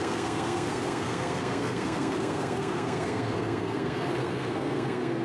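A pack of dirt modified race cars' V8 engines running at racing speed on the track, one loud, steady, dense drone of many engines together.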